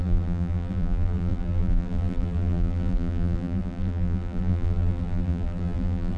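Steady road noise inside a car cruising at highway speed: a low tyre and engine rumble with a constant hum under it.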